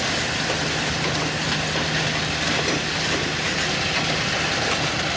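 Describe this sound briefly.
Diesel switcher locomotive running steadily as it passes close by, hauling a loaded log car, its engine a steady low drone over the noise of the wheels on the rails.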